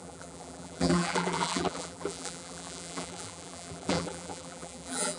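Kitchen clatter of hard utensils or cookware knocking together: a loud clatter about a second in lasting most of a second, with a short ring, then a single sharp knock about four seconds in and a small rattle soon after.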